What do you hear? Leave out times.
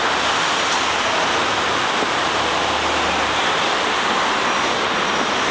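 Steady, dense city traffic noise.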